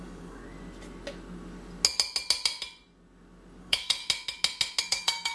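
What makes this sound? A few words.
glass jar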